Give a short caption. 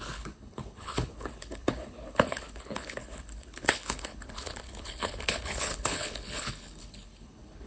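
Plastic shrink-wrap being slit and torn off a cardboard trading-card box, crinkling and tearing with many sharp little crackles.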